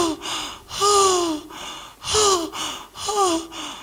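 A girl's loud, voiced gasping breaths, about one a second: each a short cry that falls in pitch, with a noisy intake of breath between them.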